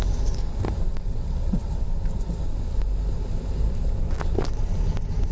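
Steady low road and engine rumble heard from inside a moving car's cabin, with a few short clicks about half a second in and again near the end.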